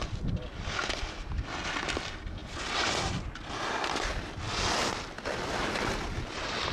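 Alpine skis carving turns on hard-packed snow: a scraping hiss from the edges swelling and fading about once a second, one swell per turn, loudest about three seconds in.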